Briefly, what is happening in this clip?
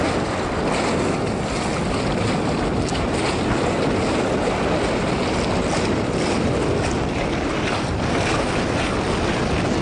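Water rushing along the hull of a moving sailboat, with wind buffeting the microphone.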